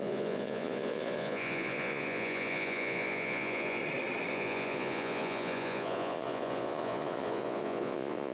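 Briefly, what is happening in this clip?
Radio-controlled model trucks driving, a steady mechanical whir of their electric drive motors and gearboxes.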